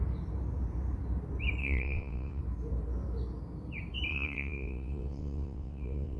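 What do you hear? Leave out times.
Small birds chirping.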